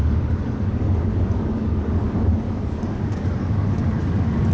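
Steady low road and engine rumble inside a moving car's cabin at highway speed, with a few faint high ticks near the end.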